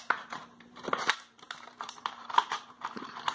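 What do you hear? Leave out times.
Strips of a cut PET plastic bottle being bent and folded inward one by one by hand, giving irregular crinkling clicks and crackles of the thin plastic.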